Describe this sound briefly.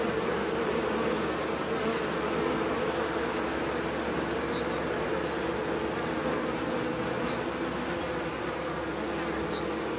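Honey bees buzzing steadily at a hive entrance as workers fly in and out.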